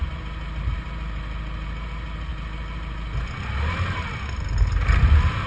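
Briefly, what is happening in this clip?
Car engines running at a distance, a steady low drone.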